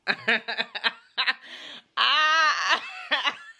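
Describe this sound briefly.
A young woman laughing in a string of short bursts.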